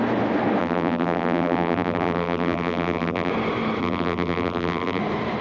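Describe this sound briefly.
Athens metro train running through a tunnel, heard from inside the carriage.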